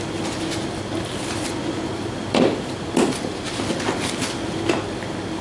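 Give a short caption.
Paint bottles and tools being handled: scattered small clicks and taps.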